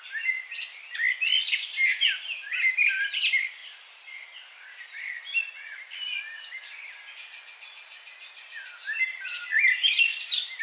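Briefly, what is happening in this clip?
Small birds twittering and chirping in three bouts.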